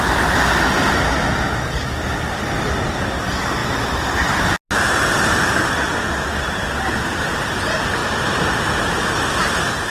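Steady rushing of sea surf and wind. The sound cuts out for an instant about four and a half seconds in.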